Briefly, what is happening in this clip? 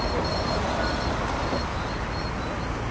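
Blackpool electric tram running, with steady rolling and running noise.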